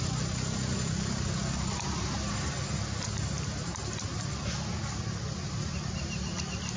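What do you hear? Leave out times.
Outdoor ambience.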